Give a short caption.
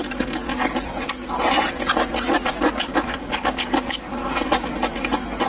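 Close-up mouth sounds of a person eating rice, snow peas and glass noodles with chopsticks: steady wet chewing and lip-smacking clicks.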